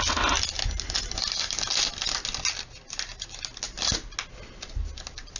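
A hockey card pack wrapper being torn open by hand, crinkling in short irregular crackles, the sharpest about one and a half and three and a half seconds in.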